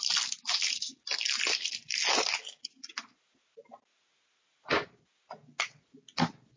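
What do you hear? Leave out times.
Trading card pack wrappers being torn open and crinkled in several bursts, with scattered clicks and taps of cards being handled.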